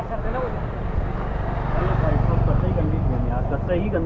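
Several men talking in the background over a steady low rumble.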